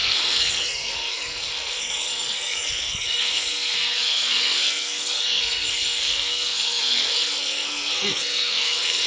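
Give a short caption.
Electric sheep-shearing handpiece running steadily as its cutter and comb clip through the fleece: a continuous high-pitched buzzing over a steady hum.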